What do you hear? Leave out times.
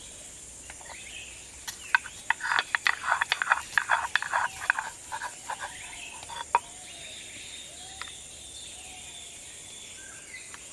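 Insects trill steadily in the background with occasional bird chirps.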